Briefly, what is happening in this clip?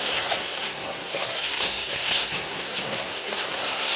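African elephants wading and splashing in a shallow waterhole: continuous sloshing and splashing of water, with frequent louder splashes.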